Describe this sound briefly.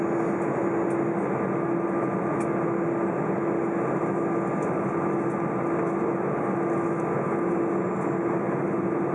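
Airbus A320 cabin noise while taxiing: a steady hum and rush from the engines at idle and the air system, heard from a window seat over the wing. It carries a thin steady whine and a low tone that pulses in even beats.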